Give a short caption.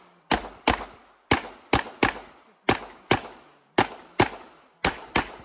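Rapid handgun fire during a USPSA stage run.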